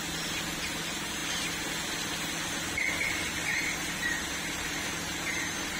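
A few faint, short high chirps from about two and a half seconds in, over a steady low hum.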